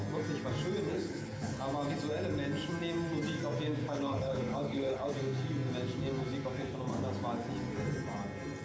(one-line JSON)
{"title": "at the hairdressers, cologne", "date": "2009-04-29 19:53:00", "description": "talking about radio aporee at the hairdressers.\nrecorded nov 11th, 2008.", "latitude": "50.92", "longitude": "6.96", "altitude": "57", "timezone": "GMT+1"}